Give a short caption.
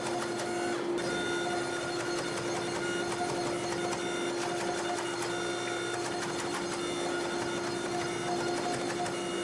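Hydraulic forging press running with a steady electric hum while it squeezes a hot Damascus billet.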